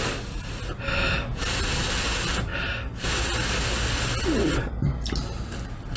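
Blowing on a forkful of hot food to cool it: two long breathy blows, the second a little longer, followed by a few faint mouth sounds.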